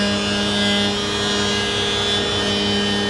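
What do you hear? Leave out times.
Table spindle moulder (wood shaper) running at speed, its cutter shaping the curved edge of a wooden board that is guided against the spindle's bearing ring. The machine's steady whine holds throughout.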